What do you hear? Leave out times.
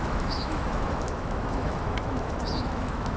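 Steady outdoor rumble and hiss, with a few short high chirps of small birds at scattered moments.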